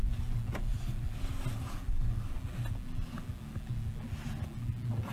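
Honda CRF1100L Africa Twin's parallel-twin engine running with a steady low rumble, with a few light clicks over it.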